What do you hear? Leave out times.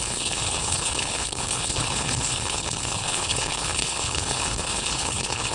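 MIG welding arc from a 5 kg MIG 215 welder laying one long continuous bead on 6 mm steel plate.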